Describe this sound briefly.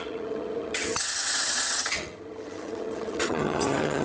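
MIG welder tack-welding a steel box.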